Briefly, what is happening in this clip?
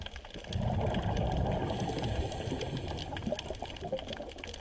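A diver's breathing heard underwater.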